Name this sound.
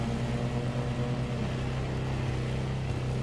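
snowblower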